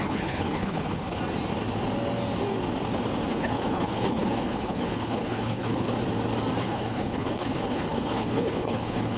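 FK 12 Comet biplane's engine and propeller running steadily at a constant pitch, with wind rushing over the open cockpit.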